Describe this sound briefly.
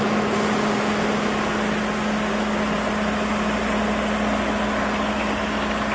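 Diesel engine of an Ajax self-loading concrete mixer running steadily, a loud, even drone with a constant low hum.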